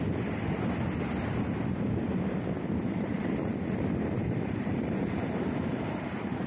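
Choppy sea surf, waves breaking and washing ashore, mixed with strong wind buffeting the microphone in a low, uneven rumble.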